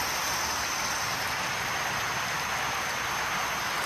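Water running from a garden hose into a dog's water bowl as it is refilled: a steady hiss that holds even throughout.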